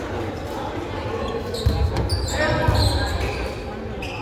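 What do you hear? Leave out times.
Volleyball rallies in an echoing gymnasium: repeated sharp smacks and thuds of the ball off hands and the floor, sneakers squeaking on the gym floor, and players and spectators shouting between plays.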